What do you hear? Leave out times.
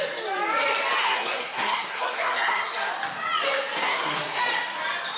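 Basketball game in a large gym: a ball dribbling on the hardwood floor, with players and spectators calling out in the echoing hall.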